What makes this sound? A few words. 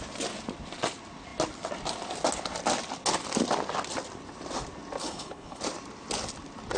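footsteps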